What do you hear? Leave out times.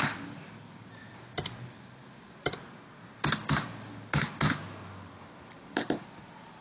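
Computer keyboard keystrokes and mouse clicks, sharp and irregular, often in quick clusters of two or three.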